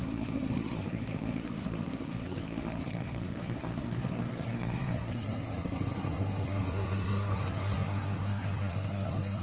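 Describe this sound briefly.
1969 Oliver 550 tractor's four-cylinder engine running steadily at low speed.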